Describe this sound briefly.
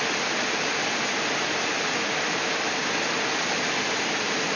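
Small waterfall pouring into a rock pool: a steady, unbroken rush of falling water.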